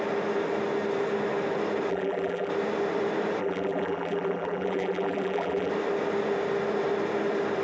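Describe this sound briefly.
Metal lathe spinning a workpiece while a drill held in the tailstock chuck bores into its centre.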